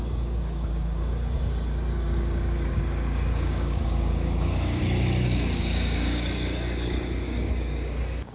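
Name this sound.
engine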